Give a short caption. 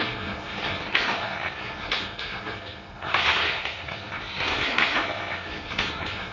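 A sheet of paper crumpled and rustled by hand, an irregular crackling with several louder crinkling swells.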